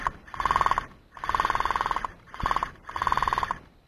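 Electric gel blaster firing five short full-auto bursts, each a rapid, even rattle of shots; the third and fifth bursts are the longest.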